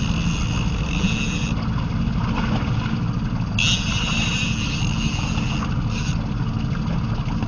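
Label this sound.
fishing reel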